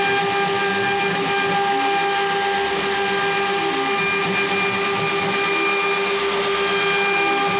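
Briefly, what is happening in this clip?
CNC router spindle running steadily with a two-flute ball end mill taking a fine contour pass in wood: a constant high-pitched whine over the hiss of the cut.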